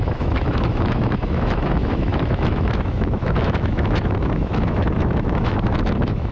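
Passenger train running along the track, heard from aboard: a steady rumble with wind buffeting the microphone and frequent light clicks from the wheels and rails.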